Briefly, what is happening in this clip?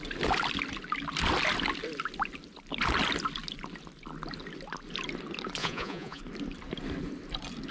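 Water splashing and dripping as a brown trout twists in a landing net held in the water. Scattered small splashes and drips.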